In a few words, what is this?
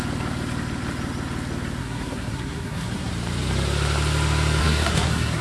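car engine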